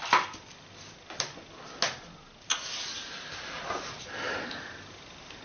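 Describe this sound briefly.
Small metal washers and screws being handled.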